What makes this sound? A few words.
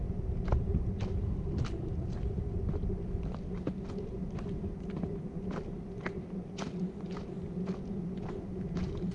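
footsteps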